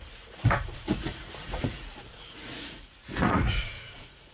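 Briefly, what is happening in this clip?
Lumber boards knocking and scraping against each other as a long board is pulled out of a stack and slid along an OSB floor. There are several sharp wooden knocks.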